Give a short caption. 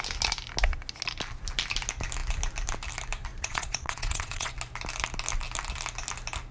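Aerosol can of self-etching primer being shaken hard, its mixing ball rattling rapidly and continuously.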